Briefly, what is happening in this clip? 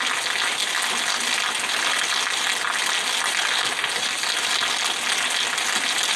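Steady rain falling on a wet paved street: a dense, even crackle of drops hitting pavement and puddles.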